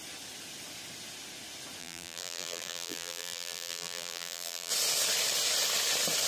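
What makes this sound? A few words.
frying chicken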